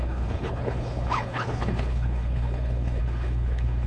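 Steady low drone of a sportfishing boat's engine. A brief higher-pitched sound comes about one and a half seconds in.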